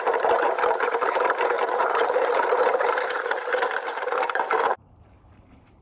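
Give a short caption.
Rattling and clicking from a camera mounted on the bow of a rowing shell moving on the water, over a steady hum.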